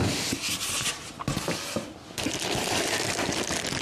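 A few knocks and scrapes as a foam box is opened, then clear plastic wrapping crinkling steadily from about two and a half seconds in as a wrapped model train is lifted out of the box.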